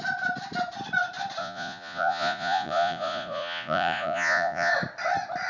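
White-breasted waterhen calling: a long, unbroken run of short repeated notes, several a second, growing louder and more uneven about one and a half seconds in.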